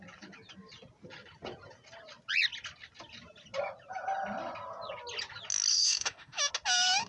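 Rose-ringed parakeet calling: a single sharp call about two and a half seconds in, then a longer held call, then loud, shrill screeches near the end.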